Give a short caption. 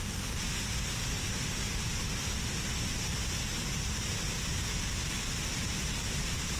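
Ennistymon Cascades, a broad, low waterfall in spate, with heavy brown floodwater pouring over it in a loud, steady rush of water.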